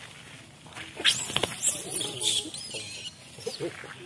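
Young long-tailed macaques squealing and chirping in high-pitched, sweeping calls. The calls start about a second in and go on for about two seconds.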